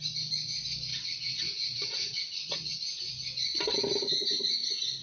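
A steady, high-pitched chorus of insects, with a few short knocks, the loudest about four seconds in, as a hand moves sea cucumbers around in a metal pot.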